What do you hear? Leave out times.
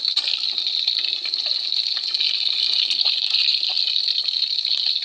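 Fish pieces sizzling as they shallow-fry in hot ghee, a dense steady crackling hiss.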